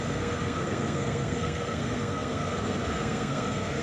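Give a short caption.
Loud, steady drone of heavy machinery running without a break: a deep rumble overlaid with a few constant hums at fixed pitches.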